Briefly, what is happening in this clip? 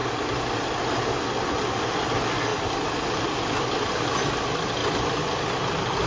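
Two-car Kominato Railway KiHa 200 diesel railcar train pulling in.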